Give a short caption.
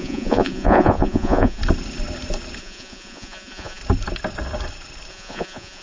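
Underwater sound of a scuba diver's regulator breathing: a low rushing breath.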